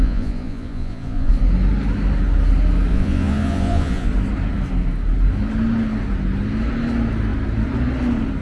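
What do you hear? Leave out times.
Road traffic on a city street.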